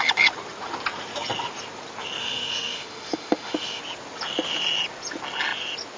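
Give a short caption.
Pineapple conures, a colour form of the green-cheeked conure, calling while mating: short, high notes repeated in small clusters, with scattered sharp clicks in between.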